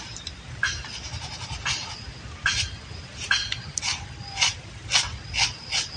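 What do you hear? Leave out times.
Handling noise from hands baiting a fishing hook: scattered short clicks and ticks at irregular intervals, with a thin steady high whine behind them.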